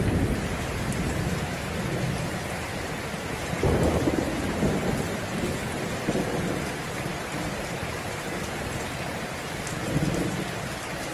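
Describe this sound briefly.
Heavy rain falling steadily, with rolling thunder.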